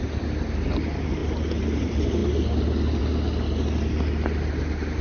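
Steady low hum of an engine running at idle, unchanging throughout.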